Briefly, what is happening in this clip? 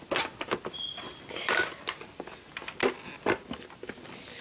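Irregular plastic clicks and knocks from handling the Nerf Vulcan EBF-25's tripod and fitting it onto the blaster, a few sharper knocks among lighter rattles.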